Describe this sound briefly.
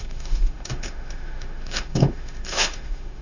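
Plastic wrapper of a Bowman Chrome trading card pack being torn open and handled, in a series of short rips and crinkles.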